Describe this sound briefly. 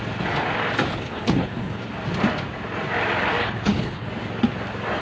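A small engine running steadily, with intermittent voices and sharp knocks from work on the slab.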